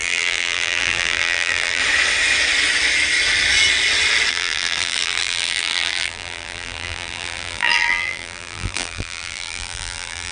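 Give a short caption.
A solid thump.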